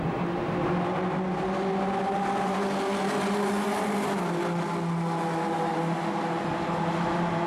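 Engines of Lotus Seven and Caterham-type sports racing cars running hard on track, a steady, loud engine note whose pitch steps down about halfway through.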